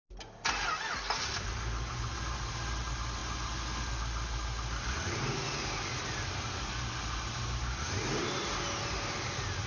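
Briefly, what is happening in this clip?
A Studebaker's V8 engine running, with its pitch rising and falling a few times as it is revved.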